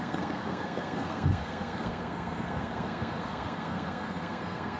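Steady low background noise, with one brief low thump about one and a half seconds in.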